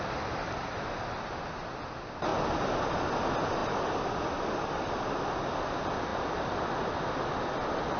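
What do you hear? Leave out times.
A fast mountain river running high: a steady rush of whitewater.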